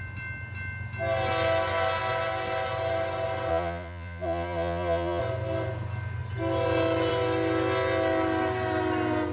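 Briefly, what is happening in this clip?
BNSF freight locomotive's horn sounding a series of long blasts.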